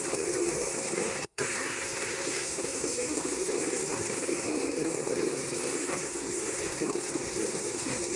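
Class 15F steam locomotive heard from the cab while moving: a steady rush and hiss of steam with no distinct exhaust beats. The sound drops out for a split second about one and a half seconds in.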